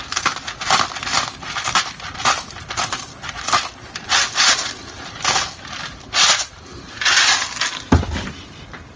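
Salt being ground from a hand-held salt grinder over a pan of sauce: a run of irregular crunchy grinding bursts, a few a second, for about eight seconds, then a single thump near the end.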